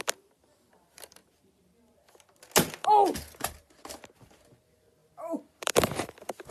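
Two loud thuds about three seconds apart, each with a short vocal cry or groan that falls in pitch, amid small clicks and rustles of handling.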